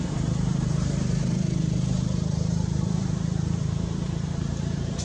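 Engine hum of a passing motor vehicle, swelling to its loudest about two seconds in and then slowly fading, over a steady outdoor hiss.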